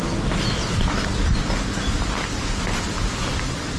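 Footsteps of someone walking on a paved path, a run of uneven low thuds, the heaviest about one and a half seconds in.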